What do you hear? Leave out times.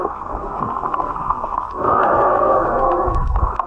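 Muffled underwater noise picked up by a camera held below the surface: a low water rush and gurgling that swells and fades several times, with a few faint sharp ticks.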